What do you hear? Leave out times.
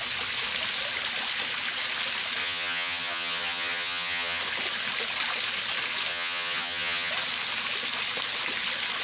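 Garden koi pond waterfall: a steady rush and splash of water pouring into the pond.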